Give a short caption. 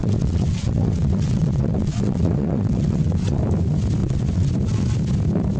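Wind buffeting the microphone: a loud, steady low rumble, with faint scattered clicks and splashes of water above it.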